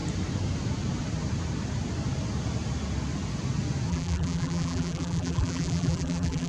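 Steady low rumbling noise with a hiss above it, unbroken and without distinct calls or knocks.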